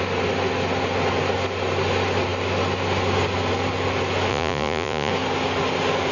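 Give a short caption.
McCloskey 621RE trommel screener running.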